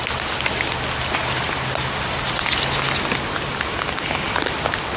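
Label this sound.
outdoor ambience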